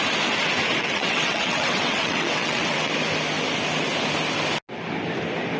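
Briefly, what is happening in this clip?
Small sea waves breaking and washing up on a sandy shore, a steady surf hiss.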